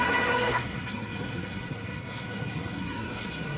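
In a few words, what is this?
traffic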